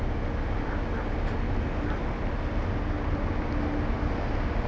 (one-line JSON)
{"title": "Castillo, Valparaíso, Chile - distant harbour ambience from a balcony", "date": "2015-11-23 21:30:00", "description": "harbour activity heard from balcony a few hundred meters away\n(Sony PCM D50, Primo EM172)", "latitude": "-33.04", "longitude": "-71.63", "altitude": "33", "timezone": "America/Santiago"}